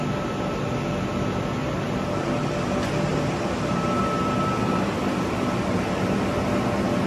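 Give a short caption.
Steady drone of machinery and ventilation inside a large train maintenance shed, with a low hum and a few faint steady tones.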